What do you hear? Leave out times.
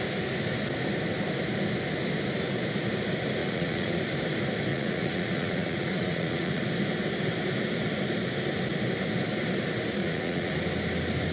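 JASDF UH-60J Black Hawk helicopter running on the ground: its twin turboshaft engines give a steady loud turbine whine over the noise of the turning rotors.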